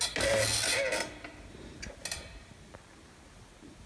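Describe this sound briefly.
Handling noise.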